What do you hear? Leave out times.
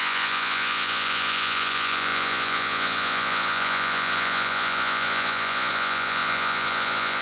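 Small 3D-printed belt sander driven by a 24 V DC 775 motor running steadily with a high whine, a 120-grit sanding belt sanding a block of wood pressed against it.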